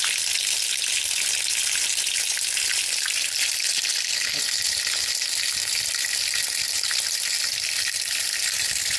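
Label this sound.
washing machine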